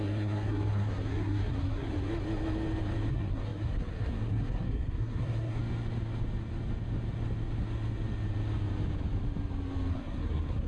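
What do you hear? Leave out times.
Suzuki GSX-R 1000 inline-four motorcycle engine, heard from a helmet-mounted camera. It runs steadily.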